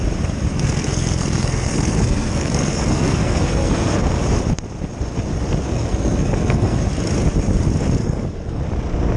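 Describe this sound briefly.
Twin Honda four-stroke engines of a Prokart racing kart at race speed, heard onboard.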